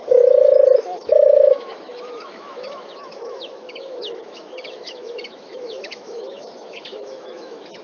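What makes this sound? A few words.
dove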